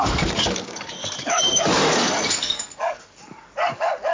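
A loud noisy clatter with some metallic ringing in the first half, then a dog giving short high yelps and barks near the end.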